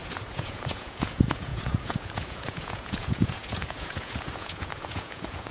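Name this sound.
footsteps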